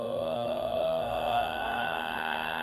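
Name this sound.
human voice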